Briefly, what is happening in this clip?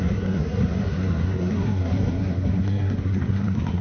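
Twin-turbo Ford Coyote V8 idling.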